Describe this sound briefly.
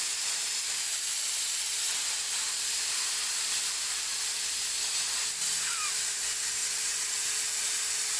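Wagner PaintReady Station HVLP turbine paint sprayer running steadily. The spray gun gives a strong, even hiss of air and atomised paint over a steady single-note whine from the turbine.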